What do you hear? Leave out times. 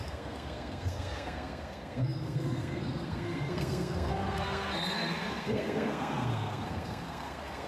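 Hall noise in a large gym, with a ball bouncing on the hard court.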